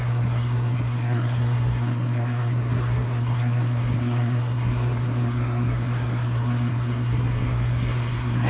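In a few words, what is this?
machine hum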